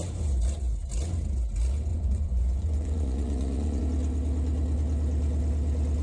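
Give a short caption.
Cold start of a rebuilt 454 big-block V8 in a 1982 Chevy C30 truck, sitting for a couple of days.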